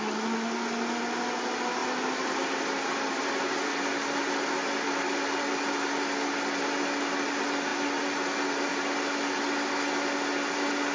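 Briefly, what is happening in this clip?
High-speed countertop blender blending soaked pistachios and water into pistachio milk.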